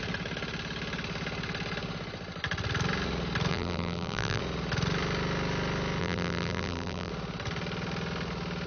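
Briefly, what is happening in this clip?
Small 3-horsepower single-cylinder diesel engine running just after starting.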